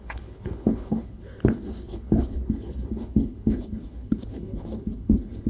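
Marker pen writing on a whiteboard: a run of short, irregular strokes and taps.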